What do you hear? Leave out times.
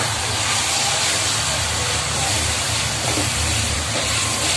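Crumbled milk cake sizzling in hot desi ghee in an aluminium kadhai as it is stirred, a steady frying hiss.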